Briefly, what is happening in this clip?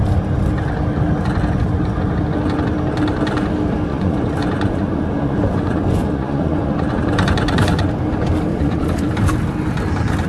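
Steady road and engine rumble inside the cab of a moving International truck, with a faint steady hum for most of the stretch.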